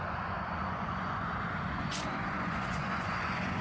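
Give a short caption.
A distant passing vehicle: a steady rushing noise that grows slowly louder.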